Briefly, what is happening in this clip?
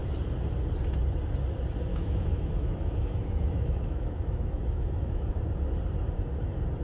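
Steady low rumble of a taxi driving on a wet road, heard from inside the cabin: engine and tyre noise.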